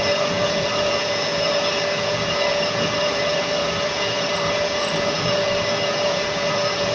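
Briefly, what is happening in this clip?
Metal lathe running with its chuck spinning while a tool turns a mild steel workpiece: a steady machine drone with several held tones.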